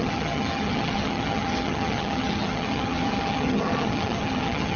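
Steady indoor room tone: a constant mechanical hum with a thin steady whine over a light hiss, with a brief faint murmur of a voice about four seconds in.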